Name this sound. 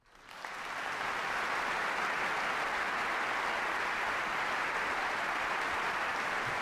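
audience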